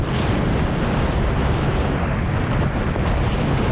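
Steady wind rush on a helmet-mounted action camera while riding at road speed, with a Royal Enfield Shotgun 650's 648 cc parallel-twin engine running underneath.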